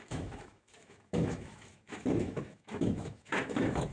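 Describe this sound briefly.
Concrete blocks being lifted off a stack and set down, giving repeated irregular knocks and thuds of block against block.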